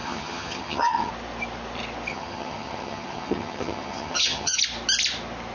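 Small terrier giving a quick run of short, high barks about four seconds in, in play over a tennis ball, asking for it to be thrown. A single sharp tap about half a second in.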